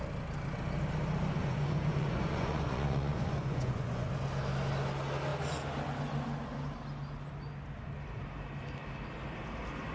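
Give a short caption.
Car engines running at low speed.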